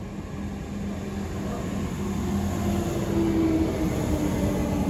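Comeng electric suburban train approaching and running past along the platform. Wheel-on-rail rumble grows steadily louder, and a steady motor whine comes in about halfway through.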